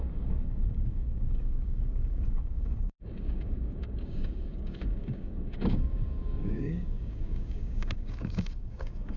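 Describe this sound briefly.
Suzuki JB64 Jimny driving on a gravel forest road, a steady low rumble of engine and tyres heard inside the cabin.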